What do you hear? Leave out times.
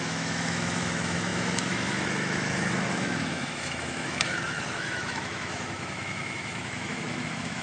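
Quad bike engines running at low speed over rough ground, the engine note rising and falling as the throttle is opened and eased off. A few short sharp clicks stand out.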